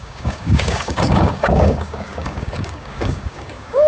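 Plastic wheelbarrow being tipped over and shaken out to dump its load of straw and manure: a run of irregular knocks and scraping thuds, loudest about one and a half seconds in.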